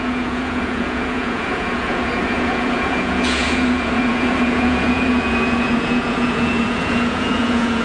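Class 66 diesel locomotives hauling a freight train slowly past: the steady drone of their two-stroke V12 engines, with a faint rising whine and a short hiss about three seconds in.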